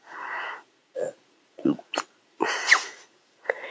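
Breathing and sniffing close to the microphone: a few short, breathy puffs, with brief mouth clicks between them.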